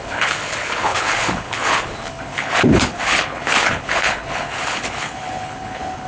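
A large ink-soaked calligraphy brush coming down on paper on the floor with one heavy thud about two and a half seconds in, then scrubbed and dragged across the paper in several quick swishes and rubs.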